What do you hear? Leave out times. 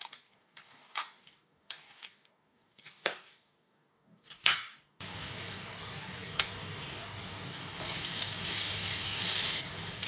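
Chef's knife chopping asparagus on a plastic cutting board, sharp chops at uneven intervals.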